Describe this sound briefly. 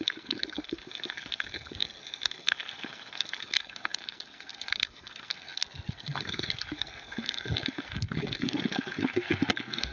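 Water heard underwater by the camera over a coral reef: irregular gurgling and sloshing surges over a constant fine crackle of clicks.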